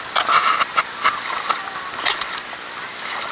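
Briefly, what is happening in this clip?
Distant voices of people wading and playing in a shallow creek.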